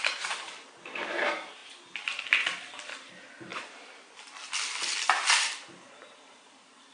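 Foil wrapper on a block of cream cheese crinkling as it is peeled open, in short bursts. About four and a half seconds in, a metal knife clicks and scrapes against a plastic container of jalapeño seeds.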